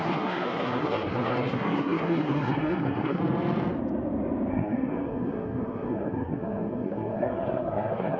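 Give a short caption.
Military jets climbing out after takeoff pass low overhead one after another, with loud jet engine noise. As each jet goes over.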